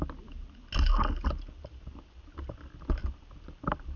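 Muffled knocks and bumps heard through an underwater camera, over a low rumble of moving water. The loudest knock comes about a second in, followed by a few sharper clicks near the end.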